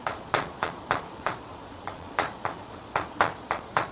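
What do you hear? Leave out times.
Chalk tapping and scratching on a chalkboard as an equation is written.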